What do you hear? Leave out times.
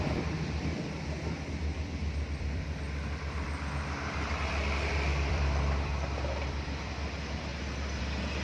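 Passenger coaches of a departing Thai express train rolling slowly past.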